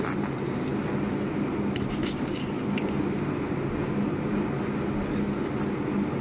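Steady low background hum with a few faint rustles and light ticks from hand-sewing: a needle and thread drawn through fabric while small beads are handled.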